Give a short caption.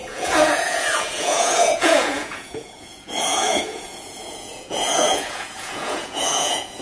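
Two children blowing up glitter punch balloons by mouth.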